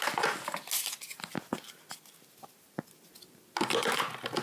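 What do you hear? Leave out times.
Yu-Gi-Oh trading cards being handled and sorted onto a wooden table.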